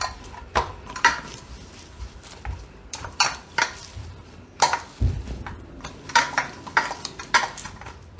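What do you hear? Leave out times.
Dough kneaded by hand in a stainless steel bowl.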